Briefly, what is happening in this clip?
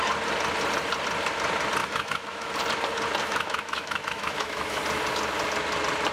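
Tractor diesel engine running steadily, driving the hydraulics of a tractor-mounted backhoe as it digs soil. A few short knocks stand out from the engine sound.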